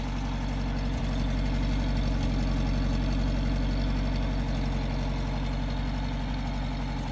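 1961 Mercedes-Benz 190SL's 1.9-litre four-cylinder engine idling steadily, its exhaust note heard right at the chrome tailpipe.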